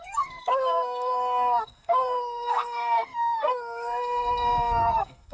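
Scent hound baying: about four long drawn-out calls on one steady pitch, each a second or more with short breaths between, after a short rising call near the start. The hound is giving tongue on the line of game.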